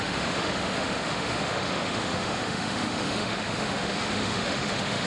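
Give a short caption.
A Douglas Dakota's two Pratt & Whitney R-1830 Twin Wasp radial engines idling steadily on the ground, propellers turning.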